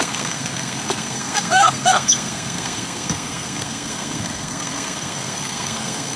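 Baby macaque giving two short high calls about one and a half seconds in, a third of a second apart, with a brief higher one just after, over a steady hiss.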